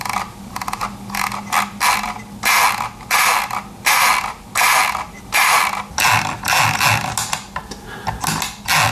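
Metal-rimmed scroll wheel of a Logitech M705 Marathon wireless mouse spun again and again with the finger, about one and a half strokes a second. Each stroke is a quick run of ratcheting clicks from the wheel's notched scrolling mode, a bit noisy.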